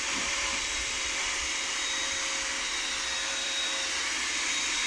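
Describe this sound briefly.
Vacuum cleaner running steadily with a faint, even whine as it cleans drilling dust out of a residential electrical panel.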